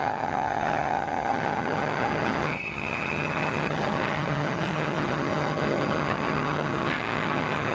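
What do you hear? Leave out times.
Ice hockey rink noise during a youth game: a steady, loud wash of arena noise with short scattered voice-like calls.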